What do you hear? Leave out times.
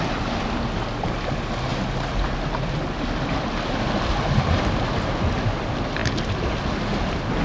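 Small sea waves washing against a rocky shoreline, a steady rushing with wind on the microphone.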